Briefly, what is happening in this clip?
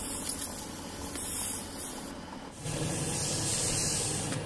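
Sandpaper pressed against a mastic-wood goblet spinning on a wood lathe: a hissing rasp in several strokes, each broken off briefly as the paper is lifted and moved, over the steady run of the lathe.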